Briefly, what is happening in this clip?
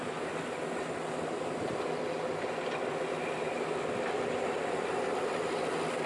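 A diesel railcar approaching slowly, its engine humming steadily and growing gradually louder as it nears, with a couple of sharp clicks from the track.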